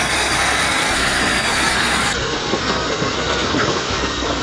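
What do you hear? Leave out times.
Storm noise.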